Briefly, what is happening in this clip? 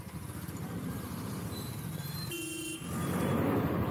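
Royal Enfield Classic 350's single-cylinder engine running at low speed in slow traffic, rising and falling with the throttle.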